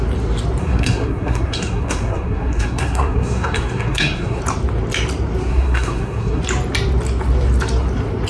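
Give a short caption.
Close-miked eating: rice mixed with curry being squished by hand on steel plates, with wet chewing and many small clicks and smacks.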